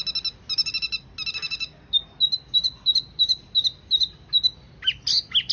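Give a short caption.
Lure-call recording of the small babbler sold as the 'wambi mini': quick series of sharp, repeated chirps mixed with buzzy trills.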